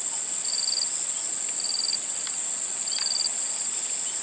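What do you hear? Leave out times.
Insects droning steadily at a high pitch.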